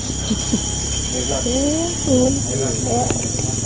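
Steady high-pitched drone of an insect chorus, with people's voices talking briefly about one and a half seconds in.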